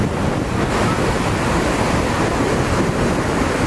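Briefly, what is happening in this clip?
Wind buffeting a camcorder microphone: a steady rushing noise with an uneven low rumble and no break.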